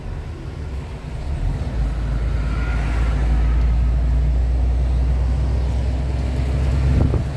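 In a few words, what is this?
truck engine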